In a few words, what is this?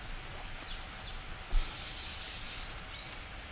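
insects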